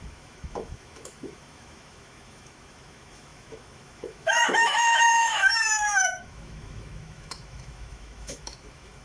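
A rooster crowing once, loud and about two seconds long, the call dropping in pitch at its end. A few faint knocks come before and after it.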